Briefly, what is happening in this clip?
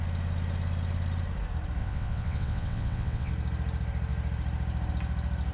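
Simplicity riding lawn mower engine being started: a few footsteps and a clunk.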